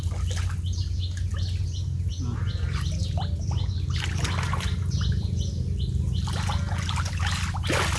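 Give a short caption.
Birds chirping in short, repeated calls over a steady low hum.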